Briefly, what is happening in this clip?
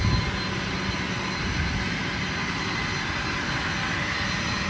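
Distant jet aircraft noise.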